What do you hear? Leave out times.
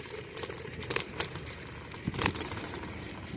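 Riding noise from a bicycle rolling along a cracked asphalt trail.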